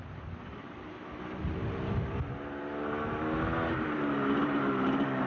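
Small motorcycle engine running as the bike rides toward the listener. Its note grows steadily louder from about halfway through, after low gusty rumble at the start.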